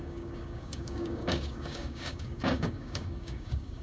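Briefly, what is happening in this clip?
A handful of sharp knocks and taps at irregular intervals.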